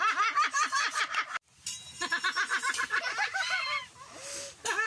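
Loud, high-pitched laughter in quick repeated ha-ha pulses. It breaks off for a moment about one and a half seconds in, then starts again and trails into squeals near the end.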